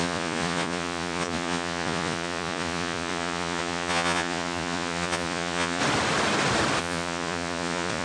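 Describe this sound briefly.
Snowmelt-swollen mountain creek rushing steadily.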